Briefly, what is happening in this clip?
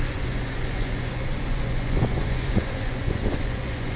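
MAN TGS 18.400 truck's diesel engine running steadily with road noise, heard from inside the cab while driving.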